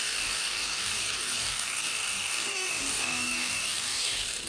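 Handheld power ratchet running without a break, a loud steady hiss with a faint whine, spinning out a bolt on the cylinder head of a Kohler CH25 twin-cylinder engine; it cuts off near the end.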